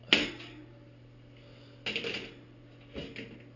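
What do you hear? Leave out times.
Return-air filter grille being handled and fitted over its opening: irregular clicks, taps and knocks of the grille and its frame.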